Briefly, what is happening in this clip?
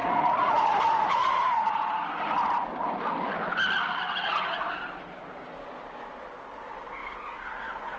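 A car driven hard on a winding road. The engine rises in pitch as it accelerates.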